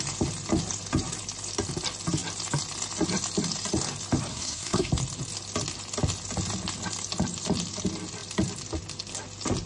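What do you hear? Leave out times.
Tortang okra, okra pieces coated in beaten egg, frying in hot oil in a pan with a steady sizzle. Frequent irregular knocks and scrapes of a utensil against the pan run through it, thinning out in the last part.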